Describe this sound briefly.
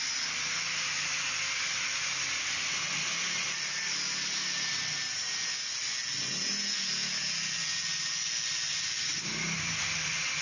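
Handheld electric angle grinder running and grinding a small metal part, a steady high whine whose pitch shifts several times as the disc bites and eases off.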